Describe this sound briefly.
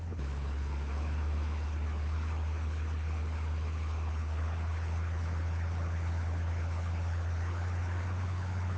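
Yanmar Arashio DE31F boat's inboard diesel engine running steadily under way, a loud low drone over the rush of the wake.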